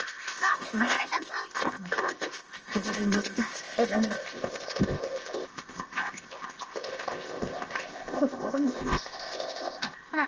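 Wordless vocal sounds from a person's voice: short wavering calls early on, then a couple of long held notes lasting about two seconds each.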